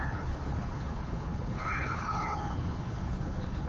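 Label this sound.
cat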